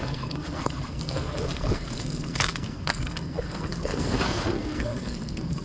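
Creek water sloshing and splashing as a small hooked brown trout is brought in and scooped into a landing net, over low rumbling handling noise; the sharpest splash comes about two and a half seconds in.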